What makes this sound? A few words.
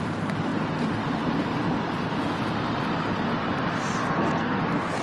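waves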